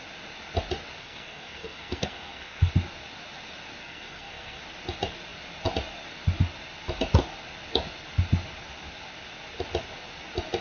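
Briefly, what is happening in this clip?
Computer mouse buttons and keyboard keys clicking.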